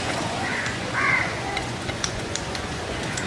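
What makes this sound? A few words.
crow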